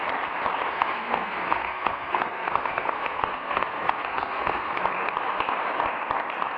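Audience applauding: many hands clapping in a steady, continuous stream.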